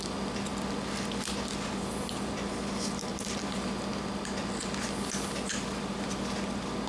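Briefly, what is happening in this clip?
Whittling knife cutting into a small wooden carving blank.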